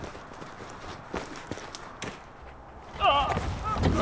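Footsteps with a few light knocks, then a short voiced exclamation about three seconds in.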